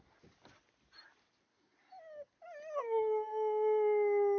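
A dog whines briefly, then from about three seconds in starts one long, steady howl. She is upset by dogs barking in the distance.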